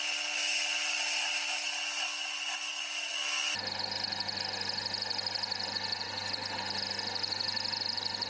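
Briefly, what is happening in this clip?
Metal lathe running and cutting an aluminium rod with a carbide insert tool: a steady motor hum under the cutting noise.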